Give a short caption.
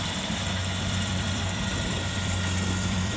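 Kubota rice combine harvester running steadily while harvesting: a low diesel engine hum under the whirr of its cutting and threshing gear, growing gradually louder.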